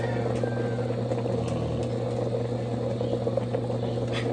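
Stainless electric kettle boiling instant noodles with its lid held open: a steady rumbling boil over a constant low hum. With the lid open the kettle does not switch itself off at the boil, so it keeps boiling.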